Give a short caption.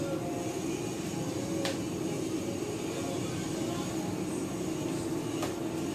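Steady machinery drone aboard a ship, with a few sharp clicks and scrapes as a cardboard carton is cut and its flaps pulled open.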